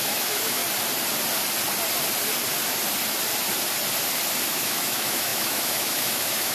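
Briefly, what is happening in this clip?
Water of a small waterfall and rocky stream cascading over rocks: a steady, unbroken rush.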